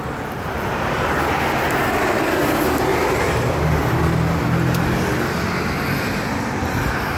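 A motor vehicle passing by, its engine and tyre noise swelling over a few seconds and then slowly fading.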